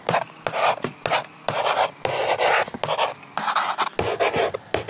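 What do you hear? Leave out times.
Marker drawing strokes.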